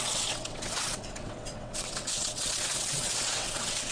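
Small plastic bags of diamond-painting drills crinkling and crackling as they are handled and shuffled, with a short pause just before the middle.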